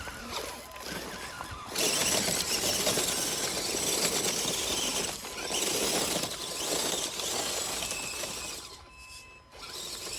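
Scale RC crawler trucks driving over dry leaf litter and dirt: tyres crunching through leaves, with the faint whir of the small electric motors and gearboxes. The sound starts and stops abruptly several times.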